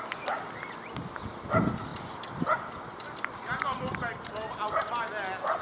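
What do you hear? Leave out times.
Indistinct voices of people outdoors, with scattered short sharp sounds and chirping calls.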